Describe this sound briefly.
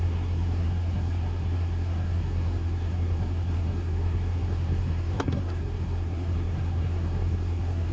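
Car engine, a 2005 Mini Cooper's four-cylinder, running at a steady idle.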